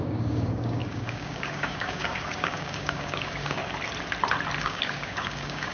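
Pork hocks (crispy pata) deep-frying in hot oil: steady sizzling, with many small crackles and pops setting in about half a second in.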